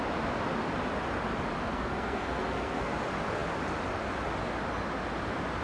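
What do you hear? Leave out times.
Intercity train in the station.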